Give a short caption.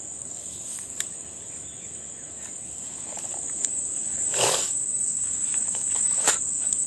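Outdoor ambience: a steady high-pitched insect drone.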